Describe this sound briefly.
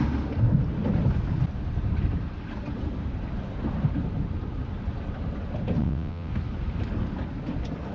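Wind buffeting the microphone on the deck of a small boat at sea, over the wash of water against the hull.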